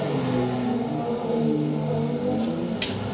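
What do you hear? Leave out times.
A sound piece made from the savanna, played over room speakers.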